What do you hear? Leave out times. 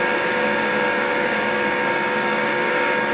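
Airbus A321's CFM56-5B engines heard from inside the cabin during the climb after takeoff: a steady, loud drone made of many held tones.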